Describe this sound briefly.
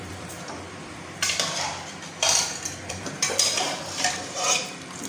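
Metal kitchenware being handled: a steel ladle knocking and scraping in an aluminium cooking pot.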